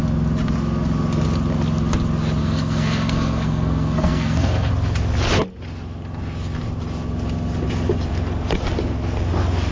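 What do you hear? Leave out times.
Semi truck's diesel engine idling steadily, with scattered knocks and rattles of someone climbing into and moving about the cab.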